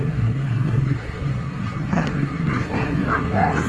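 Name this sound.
monkey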